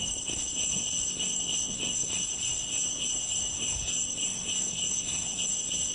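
Sleigh bells shaken in a steady rhythm, about three jingles a second, with a faint low steady hum underneath.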